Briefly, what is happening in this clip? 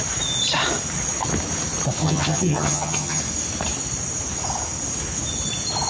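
Steady high-pitched drone of a rainforest insect chorus, with scattered crackles and rustles of footsteps moving through leaf litter and undergrowth.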